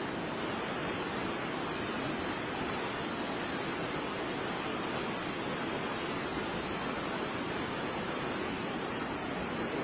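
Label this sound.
river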